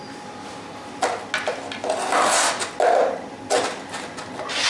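Light plastic cups knocking and scraping on a small board as a dog paws at them and a hand moves them. A run of sharp taps and short scrapes begins about a second in.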